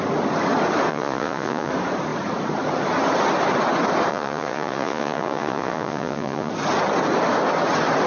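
Small Lake Michigan waves breaking and washing up a sandy beach, a steady wash that swells twice, about halfway through and again near the end.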